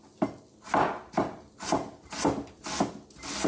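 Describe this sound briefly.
Kitchen knife chopping onion on a wooden cutting board.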